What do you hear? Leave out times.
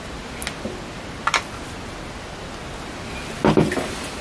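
Small, sparse clicks of a screwdriver working the screws in the plastic head of a laser air-assist diaphragm pump.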